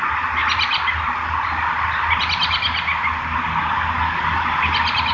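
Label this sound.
bird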